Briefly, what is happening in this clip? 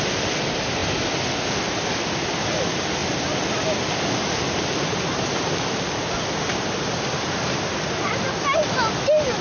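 Wind and breaking surf at the shore.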